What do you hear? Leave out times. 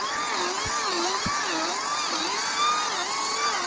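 High-speed handheld rotary grinder with a small abrasive bit sanding birch wood, its whine wavering up and down as it is pressed into the carving.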